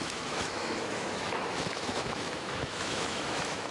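Steady rushing noise, like wind or air hiss on a microphone, with no speech.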